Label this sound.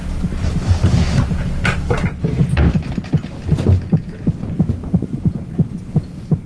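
drone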